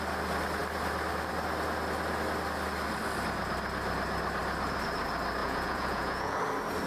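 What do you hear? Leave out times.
Zetor 7245 tractor's diesel engine running with a fake turbo whistler stuck in its exhaust tailpipe. It gives a steady thin, high whistle over the engine note.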